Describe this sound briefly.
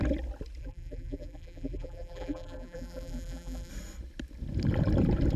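A snorkeler's slow breathing through a snorkel, heard muffled underwater.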